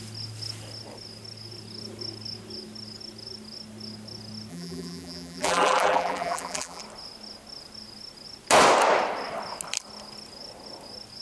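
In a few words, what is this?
revolver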